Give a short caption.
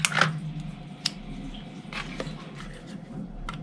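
Scattered sharp clicks and light scrapes from handling a Mercedes power-window switch and its small plastic parts.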